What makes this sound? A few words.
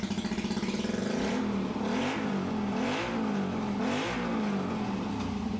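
motorcycle engine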